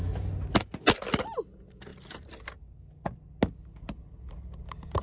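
A few sharp taps and knocks, one cluster about a second in and then single ones every second or so, inside a car cabin over a steady low rumble.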